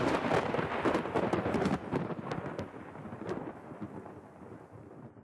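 Thunder in a storm: a loud rolling rumble with many sharp crackles, strongest at the start and dying away over about six seconds before cutting off.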